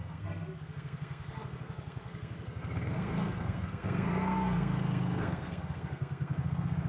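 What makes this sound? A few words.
motorcycle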